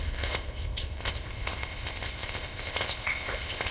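Egg-battered pollock fillets sizzling in cooking oil in an electric pan: a steady frying hiss with scattered crackling pops.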